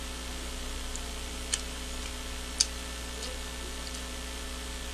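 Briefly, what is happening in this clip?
Steady electrical mains hum on a boosted microphone, with a few faint, scattered clicks of chewing as a bite of hamburger is eaten.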